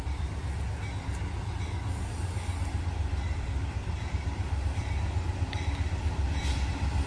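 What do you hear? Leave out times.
Approaching Amtrak passenger train led by a GE P42 diesel locomotive: a low engine and rail rumble that grows steadily louder as it nears.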